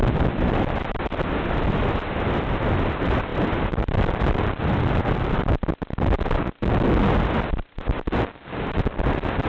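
Loud, steady rushing noise over the analog FPV video link from a flying wing in fast low flight, cutting out briefly several times as the radio signal breaks up.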